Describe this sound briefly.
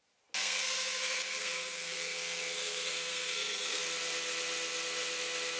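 Hammer blows driving a glued wedge into the eye of a hatchet head on its haft.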